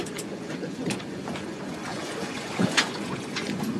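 Sea water sloshing against a catamaran's hull, with wind on the microphone. Two sharp hits stand out, one at the very start and one about three seconds in, with a few fainter ones between.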